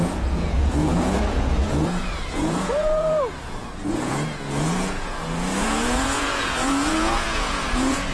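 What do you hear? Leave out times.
BMW E36 sedan's engine revving up and down repeatedly as the car is drifted on snow, each rev a quick rise and fall in pitch.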